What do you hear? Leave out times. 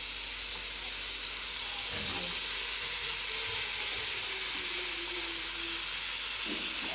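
Stuffed pointed gourds (parwal) sizzling as they shallow-fry in oil in a frying pan: a steady frying hiss.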